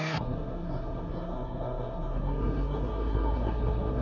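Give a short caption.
Vehicle engine in several short clips spliced together with abrupt cuts.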